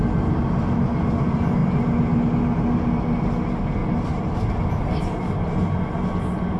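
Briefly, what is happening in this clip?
A Solaris Urbino 18 III articulated bus's upright DAF diesel engine.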